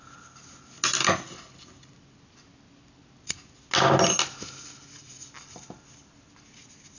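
Small metal scissors clinking and snipping off yarn tails: a short clatter about a second in, then a sharp click and a louder clatter about halfway through, followed by a few light ticks.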